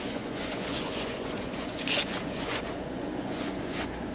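Threaded towing eye being screwed by hand into the front tow point of a Scania truck: short metallic scraping rasps, the loudest about two seconds in, over a steady low hum.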